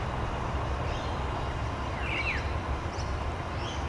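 Outdoor nature ambience: a steady hiss of background noise, with a few short, falling bird chirps about two seconds in and fainter ones a second later.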